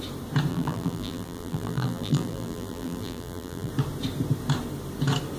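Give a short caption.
Meknex metal construction-kit toy car with plastic wheels being handled and moved about on a wooden table: irregular clicks and light knocks of the perforated metal plates, bolts and wheels.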